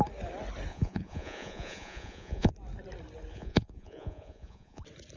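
Water churned by a snorkeler's finned kicks, heard muffled through an underwater camera: a low churning rumble with bubbles and a few sharp clicks, two of them about two and a half and three and a half seconds in.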